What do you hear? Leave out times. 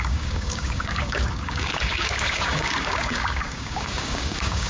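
Kayak paddle strokes in flood water.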